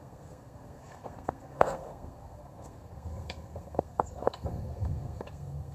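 Small clicks and taps of metal parts being handled as a bolt is started by hand into the engine adapter plate, with one sharper click about one and a half seconds in and a run of lighter ticks after it.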